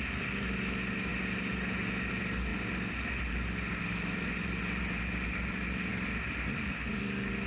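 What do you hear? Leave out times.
Yamaha R1 motorcycle's inline-four engine running steadily under way.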